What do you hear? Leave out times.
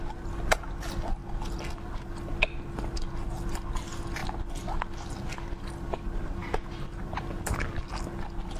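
Close-up biting and chewing of hard ice, with many sharp cracks and crunches. A steady low hum runs under the first part.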